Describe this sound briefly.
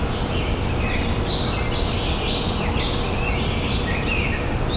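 Small birds chirping and singing outdoors: many short high calls, one after another, over a faint steady hum.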